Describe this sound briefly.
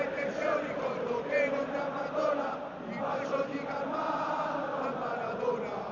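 Napoli supporters' end in a football stadium chanting and singing together throughout.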